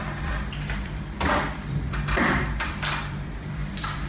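Two brief rustling, knocking handling sounds, about one and a half seconds in and again just after two seconds, the second louder, over a steady low hum.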